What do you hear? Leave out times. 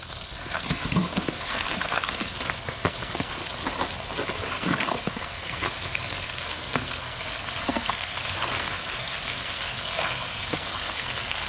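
Crabs sautéing in a hot pan.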